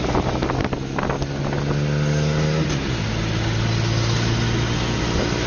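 Auto-rickshaw engine running as the three-wheeler drives along, heard from inside its open passenger cabin. The engine note climbs a little and then drops about three seconds in.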